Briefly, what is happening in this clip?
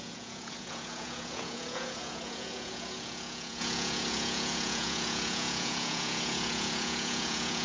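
An engine running steadily under a loud hiss.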